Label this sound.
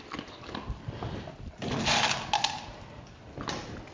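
e-collar tone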